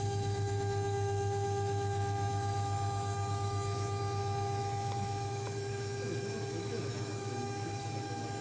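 A CNC router's water-cooled 3 kW spindle whines steadily at one high pitch as it engraves a door-panel pattern into a wooden board, with a low, rapidly pulsing hum beneath.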